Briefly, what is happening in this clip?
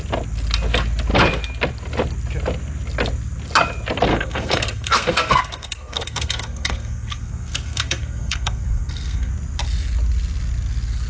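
24-inch trials bike hopping and balancing across a stack of loose wooden pallets.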